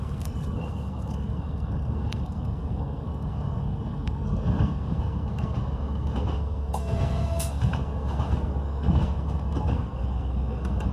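PESA 620M diesel railcar under way: a steady low rumble of engine and wheels on the track, with a few sharp clicks and knocks.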